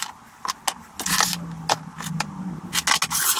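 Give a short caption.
Marbles rolling through a Cuboro wooden marble run.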